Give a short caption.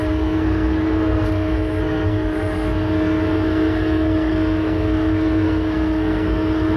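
Cummins 6BT 12-valve inline-six diesel of a Dresser 515 wheel loader running under way, heard from the cab as a steady low rumble.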